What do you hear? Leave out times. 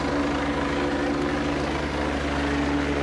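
Helicopter flying overhead: a steady, continuous drone of engine and rotor.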